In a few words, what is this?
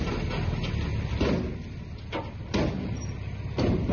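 diesel engine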